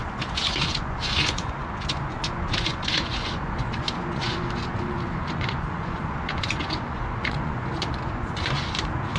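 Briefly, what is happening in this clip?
California ground squirrel eating nuts and seeds close by.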